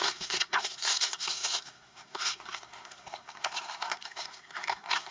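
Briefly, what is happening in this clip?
Unboxing handling sounds: scattered light taps, clicks and short rustles as a computer case, a bubble-wrap bag and a small cardboard box are picked up and set down on a cloth-covered table.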